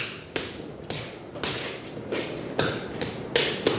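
Hands slapping and rubbing over the surface of a large sculpture in repeated strokes, about two a second, each a sharp slap trailing off into a brief rasp.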